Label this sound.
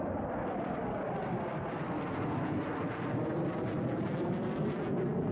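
jet aircraft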